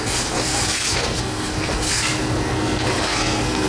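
Soft, scattered rustling and brushing noises as a person handles the front end of a car, over a steady low hum of room tone.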